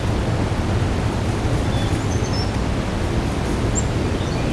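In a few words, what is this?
songbird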